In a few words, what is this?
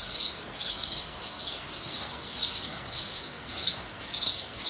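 bird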